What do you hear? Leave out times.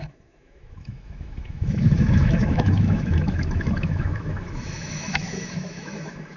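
Scuba diver breathing underwater through a regulator.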